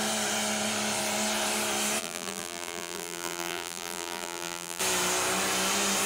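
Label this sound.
diesel truck engine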